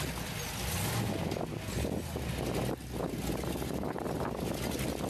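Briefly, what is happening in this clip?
Ultra4 rock-racing buggy's engine running at low revs as it crawls up a boulder-strewn trail.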